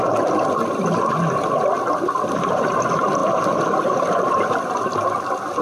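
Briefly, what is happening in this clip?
Scuba breathing heard underwater through a demand regulator: two long rushes of exhaled bubbles, with a short hiss of an inhaled breath between them.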